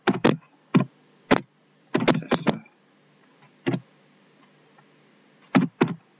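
Computer keyboard keystrokes, about a dozen, typed slowly and unevenly, with a quick run of several a little after two seconds and a pause of nearly two seconds before the last two.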